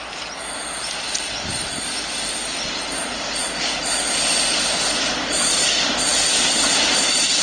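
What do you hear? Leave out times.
ST44 (M62-type) diesel-electric locomotive's two-stroke V12 engine running as it approaches hauling a freight work train, together with the noise of wheels on the rails.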